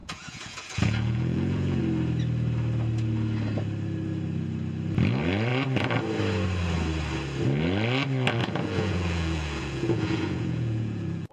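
Chevrolet car's engine and exhaust running, starting up about half a second in. It is revved twice, the pitch climbing and falling back around the middle and again a couple of seconds later, then cuts off just before the end.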